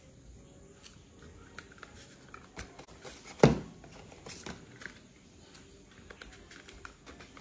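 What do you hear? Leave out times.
Small cardboard boxes and bottles of vape liquid being handled and set down on a table: light rustling and clicking.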